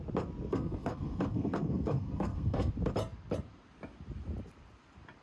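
Meat cleaver chopping raw beef into mince on a wooden log block, about three strokes a second, stopping about three and a half seconds in.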